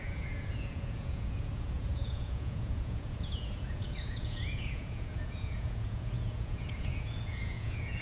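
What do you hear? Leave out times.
Outdoor ambience: birds give short, scattered chirps over a steady low rumble.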